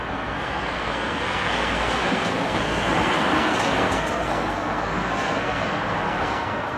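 Steady road traffic noise from passing cars, swelling a little in the middle.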